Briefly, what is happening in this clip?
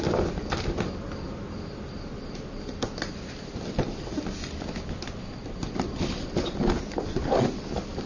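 Cardboard toy box being handled and turned over.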